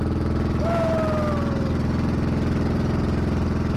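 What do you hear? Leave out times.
Small engine of an outrigger fishing boat running steadily under way, a loud, even drone.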